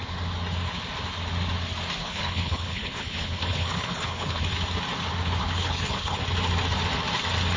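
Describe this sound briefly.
Kubota DC-70 Plus rice combine harvester running under load while cutting and threshing rice.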